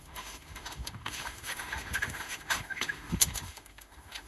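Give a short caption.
Footsteps crunching on gravel from a dog walking in rubber-soled dog boots and a person walking with it, an irregular patter of small steps.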